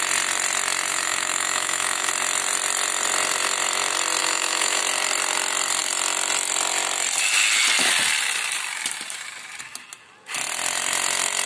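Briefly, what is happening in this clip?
Corded electric chipping hammer with a pointed chisel bit hammering into a reinforced concrete slab edge: a loud, steady motor whine with rapid hammering. It runs, winds down when the trigger is released, and starts up again several times.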